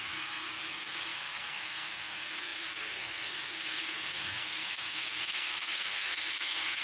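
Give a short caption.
Model electric train (a Microace N-gauge Odakyu 60000 MSE) running on the layout's track: a steady high hiss of wheels and motor.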